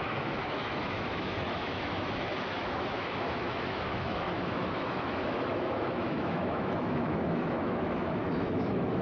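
A formation of BAE Hawk T1 jets, each powered by a single Rolls-Royce Turbomeca Adour turbofan, flying past: a loud, steady jet rush.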